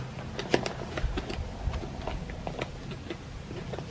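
A plastic spoon scraping and clicking inside a foil-lined freeze-dried meal pouch as food is scooped out, with light crinkling of the pouch: a scattered run of small, quiet clicks.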